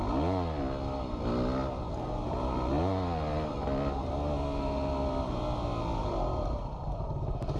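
Yamaha WR250 dirt bike engine revving up and back down twice, then running steadier. Near the end a quick clatter of sharp knocks, the loudest sound of all, as the bike crashes onto the gravel.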